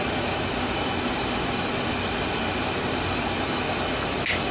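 Steady room tone with a faint hum, a few faint light ticks, and one sharp click about four and a half seconds in.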